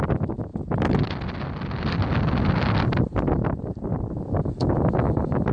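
Wind buffeting the phone's microphone: a loud, rough rush that swells and dips in gusts.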